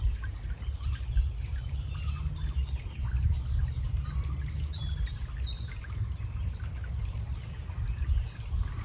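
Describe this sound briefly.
Shallow woodland stream trickling softly.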